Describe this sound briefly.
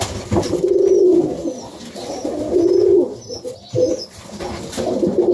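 Serbian highflyer pigeons cooing in a loft.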